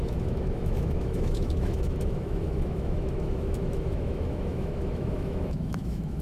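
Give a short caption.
Engine and road rumble inside a moving bus.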